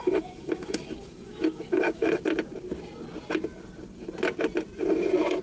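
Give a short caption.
Irregular clicks and knocks, some in quick clusters, of hard objects being handled, with no engine running.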